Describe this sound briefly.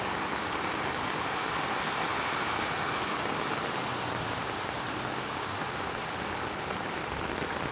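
Heavy rain falling steadily, a loud, even hiss of a downpour with no let-up.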